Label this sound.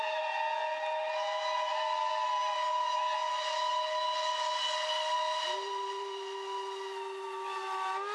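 steam whistle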